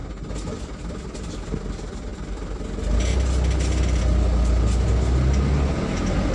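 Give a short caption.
Vehicle engine running while driving slowly over a rough dirt track, heard from inside the cab as a steady low rumble.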